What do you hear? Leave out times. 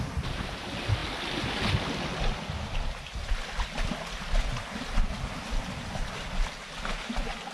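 Small waves washing and lapping against a rocky shoreline, with wind buffeting the microphone and a few light knocks scattered through it.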